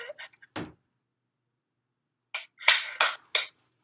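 A single dull thump about a second in. After a pause, three or four short breathy bursts of a person's voice near the end.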